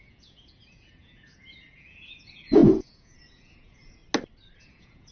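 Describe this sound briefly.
Birds chirping steadily in the background.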